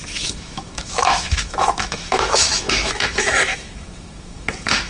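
Plastic stamp ink pad cases being handled and opened on a craft mat: several sharp clicks and knocks of the hard plastic, with paper sliding and rustling in between.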